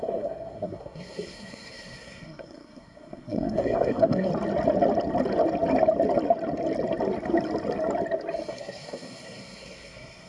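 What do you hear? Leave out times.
Scuba diver breathing through a regulator, heard underwater.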